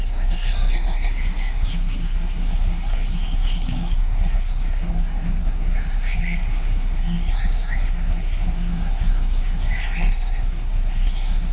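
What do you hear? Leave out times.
Several wild birds calling.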